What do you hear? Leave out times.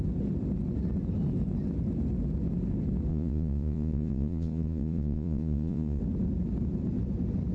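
Airbus A320 cabin noise while rolling on the runway: jet engines and rumble heard from inside the cabin as a loud, steady low rumble that doesn't change.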